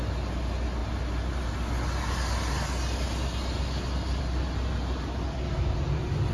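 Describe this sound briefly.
Road noise heard from inside a moving car: a steady low rumble of engine and tyres on a wet, slushy road.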